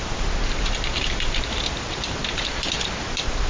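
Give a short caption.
Computer keyboard being typed on, keystrokes coming in irregular bursts with short pauses between them.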